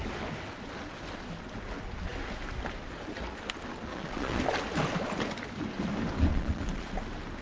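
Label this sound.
sea waves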